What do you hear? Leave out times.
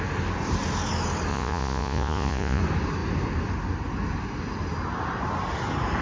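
Outdoor road-traffic ambience: vehicles passing one after another on a nearby road over a steady low rumble. The loudest pass.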